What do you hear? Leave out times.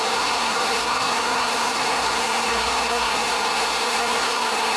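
Electric dual-temperature heat gun running steadily: its fan blows hot air with a constant motor hum while it shrinks heat-shrink butt connectors on wiring.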